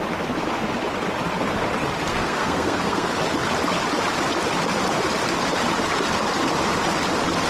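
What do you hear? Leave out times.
Steady rushing of a small mountain creek's flowing water.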